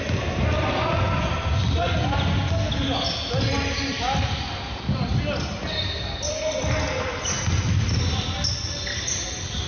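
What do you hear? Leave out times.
A basketball being dribbled on a hardwood gym court during play, with sneakers squeaking and players' indistinct calls, all echoing in a large hall.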